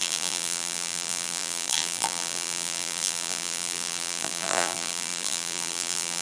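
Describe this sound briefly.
Paper cutouts being handled and pressed into place on a paper phone-screen prototype.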